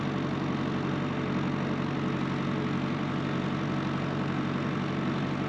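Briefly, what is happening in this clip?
Farm tractor engine running at a steady speed while towing a grain auger.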